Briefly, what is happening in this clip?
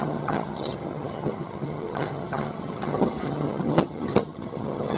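Passenger train running along the track, its wheels clacking over rail joints and pointwork in a long run of sharp clicks over a steady rumble.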